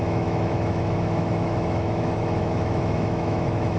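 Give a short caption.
Steady drone of a Mooney single-engine light aircraft's piston engine and propeller in flight, heard from inside the cabin, holding an even pitch and level throughout.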